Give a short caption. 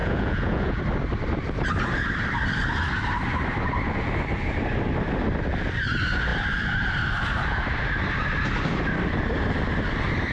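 Electric go-kart at speed on an indoor track, heard from the driver's seat: a steady rush of tyre and track noise, with a high whine that rises and falls several times as the kart slows for corners and speeds up again.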